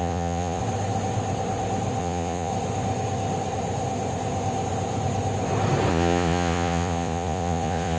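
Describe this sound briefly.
Honda PCX 160 scooter's small single-cylinder engine running at low speed, swelling louder a few times as the throttle is opened to pull away and ride slowly.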